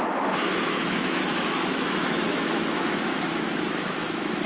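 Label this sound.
ambient noise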